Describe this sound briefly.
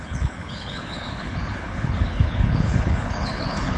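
A car passing on the road.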